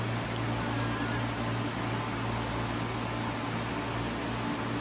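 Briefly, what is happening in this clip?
MTR East Rail Line MLR (Metro-Cammell) electric train standing at the platform with its doors closed, its onboard equipment and air conditioning giving a steady low hum over an even rushing noise.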